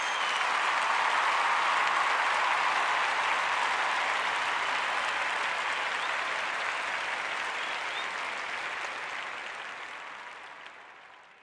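A crowd applauding: dense steady clapping that swells up at the start and fades away near the end.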